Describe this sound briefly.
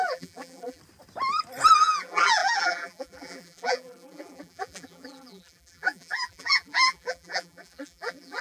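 Akbash puppies whining and yelping: many short, high-pitched cries that bend in pitch, coming in clusters with brief lulls between.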